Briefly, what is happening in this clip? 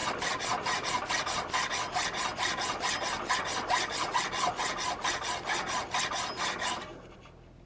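Hacksaw cutting through a 4140 steel bar clamped in a vise: a steady rhythm of back-and-forth rasping strokes.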